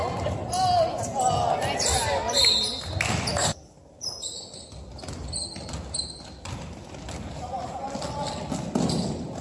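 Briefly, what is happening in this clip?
Basketball bouncing on a hardwood gym floor during play, amid indistinct shouts and voices from players and spectators.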